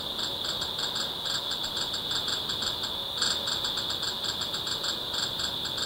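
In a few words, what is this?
menu clicks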